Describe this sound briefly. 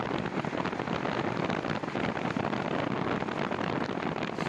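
Steady wind noise rushing over the microphone while riding a bicycle, with a few faint clicks.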